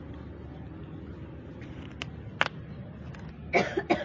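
A steady low hum, then two short coughs close together near the end, after a couple of faint clicks.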